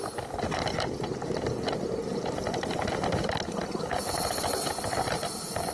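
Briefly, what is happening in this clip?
Scuba diver breathing through a regulator underwater.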